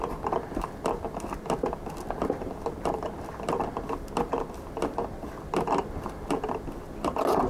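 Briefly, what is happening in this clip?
Small hand screwdriver driving a 3 mm wood screw into a model airplane's fuselage hatch, a run of irregular small clicks and creaks as the screw cuts its own threads into the hatch, with light rustling of hands on the airframe.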